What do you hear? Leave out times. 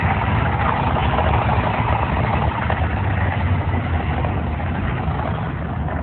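Toy remote-control car's small electric motor and gears whirring as it drives over concrete, growing gradually fainter.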